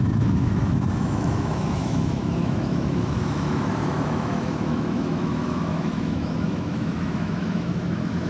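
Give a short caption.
Steady low outdoor background rumble.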